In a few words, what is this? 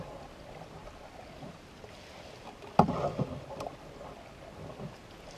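canoe paddle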